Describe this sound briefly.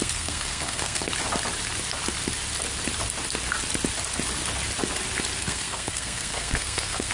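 Steady rain falling, with many individual drops ticking irregularly on a hard surface close by.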